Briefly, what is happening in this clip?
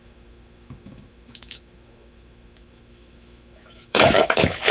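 A few small clicks.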